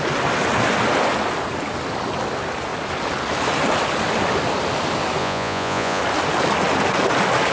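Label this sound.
waves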